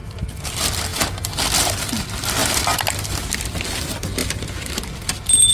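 Plastic takeout bag crinkling and rustling as it is lifted out of an insulated delivery bag. Near the end a high bell-like ding starts.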